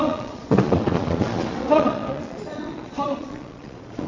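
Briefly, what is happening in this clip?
A dog whining and yipping, mixed with a person's voice.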